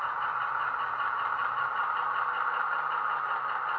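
DCC sound decoder in a Heljan OO gauge Class 35 Hymek model playing a Legomanbiffo recording of the Hymek's diesel engine running, through a small 26x14x7 bass-enhanced speaker. The engine sound carries a rapid, even beat, and a low hum beneath it stops near the end.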